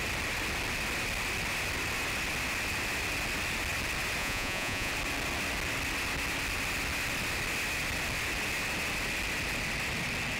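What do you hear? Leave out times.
Steady, loud wind roar on a racing vintage motorcycle's onboard camera at speed, with the bike's engine faintly heard underneath, its note rising and falling a little.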